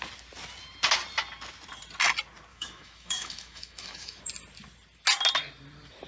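Small metal tart molds clinking as they are handled and set down on a plate and tray of other molds: a few sharp clinks, the loudest cluster about four and a half seconds in.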